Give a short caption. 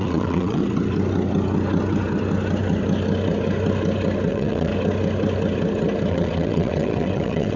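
1989 Jeep Cherokee's 4.0L inline-six engine idling steadily, its alternator charging, heard close up in the open engine bay.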